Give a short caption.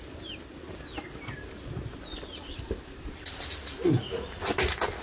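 Outdoor ambience of small birds chirping on and off, with scattered sharp knocks and clicks.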